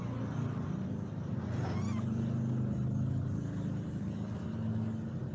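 Mother cat purring steadily while she nurses her kittens: a low, pulsing rumble that swells a little about one and a half seconds in.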